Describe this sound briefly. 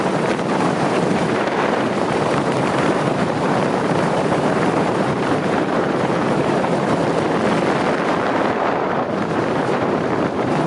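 Steady rush of wind buffeting the microphone, mixed with tyre and road noise from a vehicle driving at speed on track asphalt; no distinct engine note stands out.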